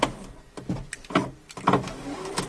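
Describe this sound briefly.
BMW E39 rear power window regulator running and lowering the glass, with irregular sharp clicks and knocks throughout, the sound of the worn regulator that is being replaced.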